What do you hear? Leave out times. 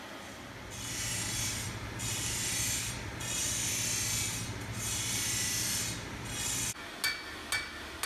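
A hand hammer forging the red-hot end of a steel rod on an anvil.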